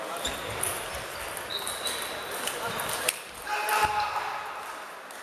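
Table tennis rally: the ball clicks sharply off the bats and the table several times, with voices in the hall behind.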